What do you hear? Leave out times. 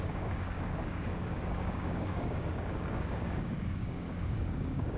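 Big Boy SuperLight 200cc motorcycle engine running steadily at cruising speed, with heavy wind buffeting on the microphone.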